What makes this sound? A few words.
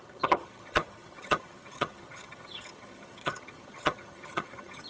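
hand tools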